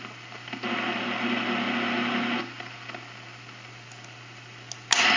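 Shortwave receiver's speaker hissing with band noise, with a faint steady tone for a couple of seconds near the start. The noise then drops lower, and about five seconds in a sharp click is followed by a much louder hiss.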